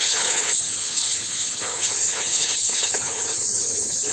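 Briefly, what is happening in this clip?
Handheld steam cleaner jetting steam through its wand nozzle in a loud, steady hiss.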